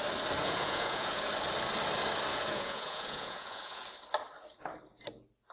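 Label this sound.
sewing machine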